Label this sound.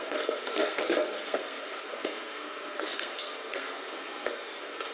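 mixing bowl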